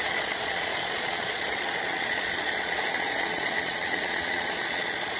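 Electric mini food chopper running steadily, its blade whirling four tomatoes into a purée inside the covered plastic bowl.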